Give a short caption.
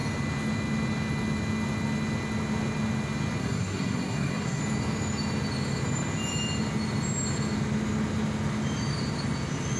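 Steady low engine drone running without change, with a thin constant whine above it and faint high chirps now and then.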